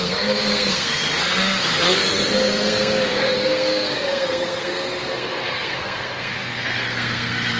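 Quadcopter's electric motors and propellers whining in flight, the pitch wavering up and down as the motors change speed. It grows slightly fainter as the quad flies away.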